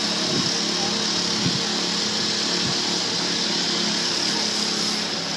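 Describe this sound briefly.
Steady drone of a running engine or machine, with a constant high hiss above it.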